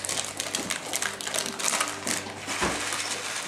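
Plastic bag of alphabet pasta crinkling and rustling as it is handled and opened, in a dense, irregular run of crisp crackles.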